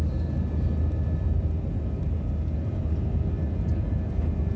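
Jet airliner's engines at takeoff thrust during liftoff and initial climb, heard from inside the cabin: a loud, steady low rumble with a faint steady whine above it.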